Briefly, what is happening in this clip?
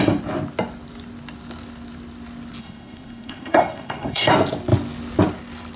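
Manual lever-press metal juicer squeezing pineapple and ginger: scattered metal clanks and knocks as the handle is pressed down and lifted.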